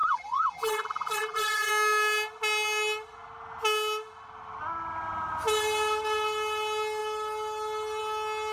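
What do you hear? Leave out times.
Emergency sirens from an FDNY fire engine and ambulance responding, sounding steadily throughout.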